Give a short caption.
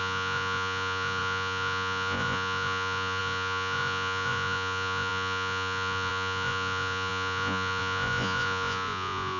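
Toshiba X300 Performance HDWR460 6TB 7200 rpm hard drive woken from sleep. A few clicks.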